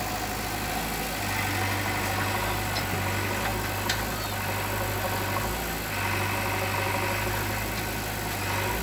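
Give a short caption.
JCB 3DX backhoe loader's diesel engine running steadily.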